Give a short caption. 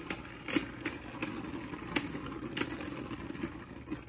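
Two Beyblade Burst tops spinning against each other in a plastic stadium.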